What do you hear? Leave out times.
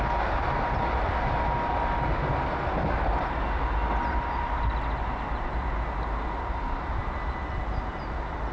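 Electric passenger train running past on the line, its rumble and wheel noise fading steadily as it moves away, with a faint steady whine in the first part.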